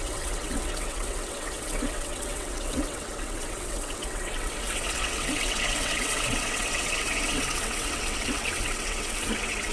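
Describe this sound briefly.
Meat curry sizzling and bubbling in a metal pot as it is fried down in its oil (the bhuna stage).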